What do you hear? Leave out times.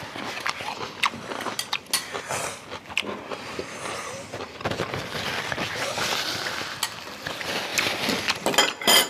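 Close-miked clatter of eating at a table: metal spoons and forks clinking and scraping on ceramic plates.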